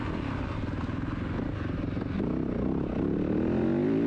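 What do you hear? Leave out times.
2023 Yamaha YZ450F's 450 cc four-stroke single-cylinder engine revving hard under load, heard on board. Its pitch climbs and falls back repeatedly, and the throttle is chopped sharply several times.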